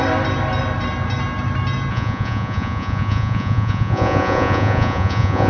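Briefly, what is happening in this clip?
Air horn of an approaching Canadian Pacific GE ES44AC locomotive sounding a chord in four blasts for the grade crossing. The last blast is held as the train nears. Under it runs the low rumble of the diesel locomotives, growing louder as they approach.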